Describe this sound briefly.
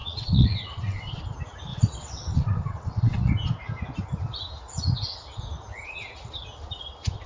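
Small birds singing and chirping.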